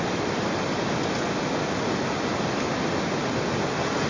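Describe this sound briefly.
Steady background hiss, with a few faint light clicks and scrapes from a small knife paring a vegetable held in the hand.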